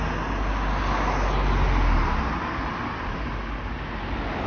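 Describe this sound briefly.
Road traffic noise.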